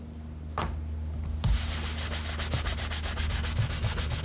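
A small cloth rubbed rapidly back and forth over a piece of leather, buffing out a freshly applied leather balm. Quiet at first apart from a light click, then a knock about one and a half seconds in, followed by quick, even rubbing strokes.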